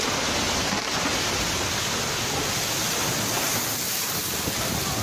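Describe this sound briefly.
Landslide debris flow of mud and water rushing down a hillside: a steady, loud rushing noise.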